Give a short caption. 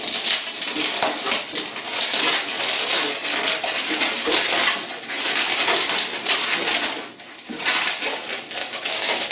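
Latex 260 modelling balloons squeaking and rubbing against each other as they are twisted and tied together by hand.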